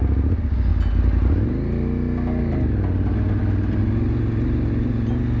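KTM 790 Adventure Rally's parallel-twin engine running at low revs, rising briefly in pitch and dropping back about two seconds in.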